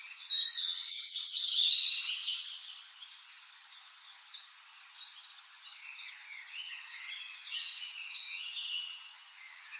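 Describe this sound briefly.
Songbirds singing.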